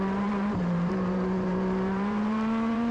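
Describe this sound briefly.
Legend race car's Yamaha 1250 cc four-cylinder motorcycle engine heard from inside the cockpit under racing load.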